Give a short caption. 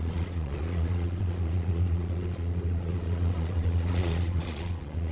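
Inside a Volkswagen 17-230 EOD city bus under way: the engine's steady low drone, with frequent knocks and rattles from the body over the road.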